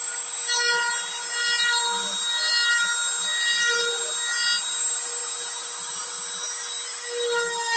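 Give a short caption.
A DIY CNC router is carving into MDF. Its compact trim-router spindle runs with a steady high whine while the bit cuts, and stacks of motor tones come and go in short stretches as the head moves.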